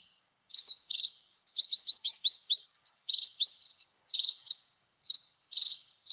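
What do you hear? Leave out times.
Munia (pipit/emprit finch) lure calls.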